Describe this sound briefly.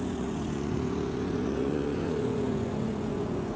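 Diesel engines of a Changlin PY190H motor grader and a road roller running as they work the road base, the engine note rising and falling, mixed with the hiss of passing road traffic.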